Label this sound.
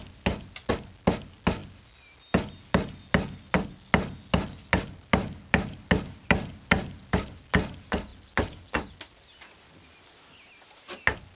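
hewing axe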